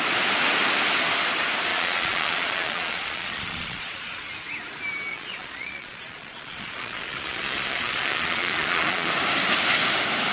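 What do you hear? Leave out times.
Small waves breaking and washing up a sandy beach.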